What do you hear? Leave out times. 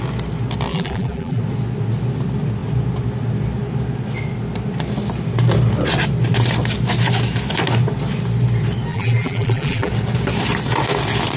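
Cards and card packaging being handled.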